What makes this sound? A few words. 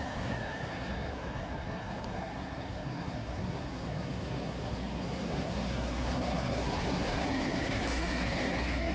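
diesel train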